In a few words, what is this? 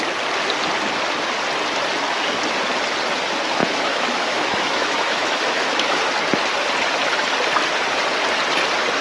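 stream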